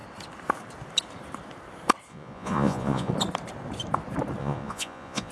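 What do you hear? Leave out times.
Tennis ball struck by a racket and bouncing on a hard court.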